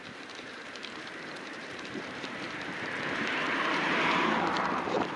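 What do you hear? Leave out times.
A vehicle passing close by in street traffic.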